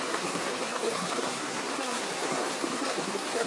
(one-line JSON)
{"title": "Townparks, Co. Tipperary, Ireland - Stream under Path", "date": "2014-03-08 14:20:00", "description": "Stream under path", "latitude": "52.37", "longitude": "-7.93", "timezone": "Europe/Dublin"}